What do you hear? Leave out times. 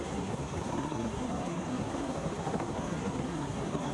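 Robinson R44 helicopter in steady cruise flight: continuous, unchanging rotor and engine noise.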